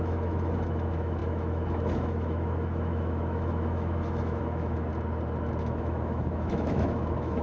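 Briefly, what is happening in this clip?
Road noise inside a moving hatchback or SUV: a steady low drone from engine and tyres, with several brief knocks and rattles from the body as it goes over bumpy road.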